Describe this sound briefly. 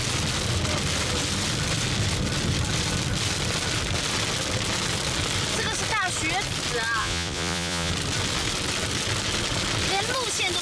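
Sleet pellets (雪籽) hitting a moving car's windshield and body, heard inside the cabin as a steady hiss over the low rumble of tyres on a snow-covered road.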